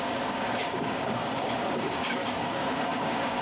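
Potatoes for french fries deep-frying in a large iron kadai of hot oil, a steady sizzle of bubbling oil.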